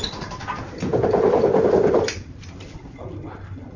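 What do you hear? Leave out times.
Hand caulking gun being pumped while laying a bead of sealant: scattered trigger clicks and rattles.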